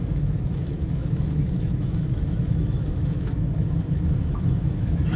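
Steady low rumble of a moving car heard from inside its cabin: engine and tyre noise.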